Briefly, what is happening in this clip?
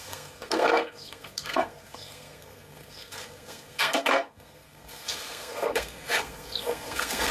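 A spatula scraping hide adhesive out of a plastic tub and spreading it onto a tanned deer skin: irregular short scrapes and taps.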